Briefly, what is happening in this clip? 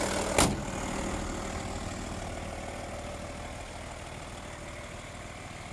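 Audi A6 2.5 TDI V6 diesel engine idling steadily.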